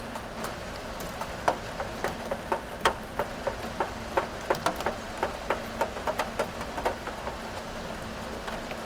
from/behind window, Mladinska, Maribor, Slovenia - rain, december